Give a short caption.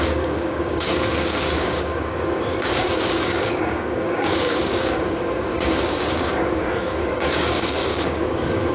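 Stick arc welding with coated electrodes on thin sheet steel.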